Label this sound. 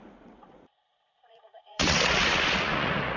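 boom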